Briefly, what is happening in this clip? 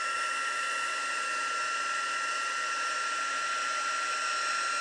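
Handheld craft heat tool running steadily, its fan blowing with a constant high whine, drying a wet inked and watered card panel.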